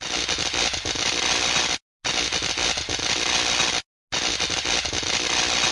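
Loud hissing static, like a dead TV channel, in three blocks of about two seconds each, broken by brief silent gaps about two and four seconds in.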